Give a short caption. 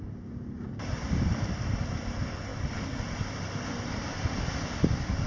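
Wind buffeting the microphone outdoors, a gusty, uneven low rumble.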